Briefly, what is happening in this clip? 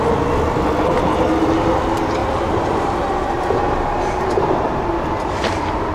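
Electric train running, a whine from its motors slowly rising in pitch as it gathers speed, over a steady rumble.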